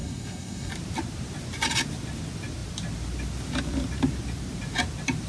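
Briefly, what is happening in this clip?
A carving chisel paring the edges of a pierced oak fret by hand: scattered, irregular sharp little clicks as the blade cuts, over a low steady hum.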